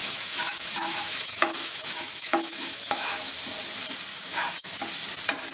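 Shrimp and lentil paste sizzling in oil in a kadai over a medium flame while a metal spatula stirs it, scraping against the pan in short strokes as the filling is cooked down. A single sharp click comes near the end.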